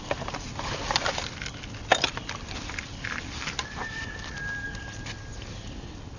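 Sharp, irregular clicks of a steel striker hitting chert, a flint-and-steel strike, in the first three seconds, loudest a little after two seconds in. Later a high, thin tone holds one pitch for about two seconds.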